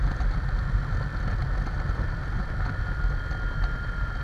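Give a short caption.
Motorcycle riding slowly and steadily, its engine running under a heavy rumble of wind noise on the bike-mounted camera's microphone.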